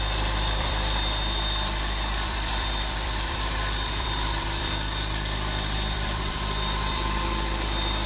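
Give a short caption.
The John Deere four-cylinder diesel engine of a 1997 Ingersoll Rand 185 portable air compressor idling steadily.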